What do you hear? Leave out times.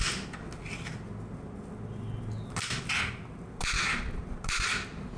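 Kitchen knife chopping peeled raw green mango on a wooden cutting board.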